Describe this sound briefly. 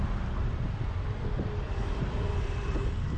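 Volvo EWR150E wheeled excavator's diesel engine running steadily, with a continuous low rumble.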